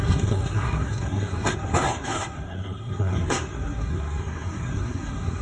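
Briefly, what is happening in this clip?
Busy city road traffic heard from a moving vehicle: a steady low rumble of engines and tyres.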